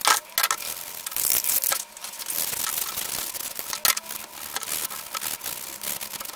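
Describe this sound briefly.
Workshop hand work: a few separate clicks and knocks.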